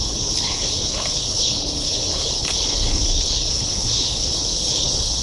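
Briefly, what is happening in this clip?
Steady, high-pitched chorus of insects chirring.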